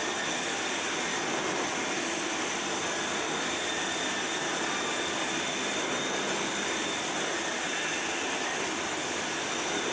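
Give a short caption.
Vertical milling machine's spindle and end mill cutting a slot in an aluminium extrusion die under flood coolant, a loud steady machining noise with a faint high whine.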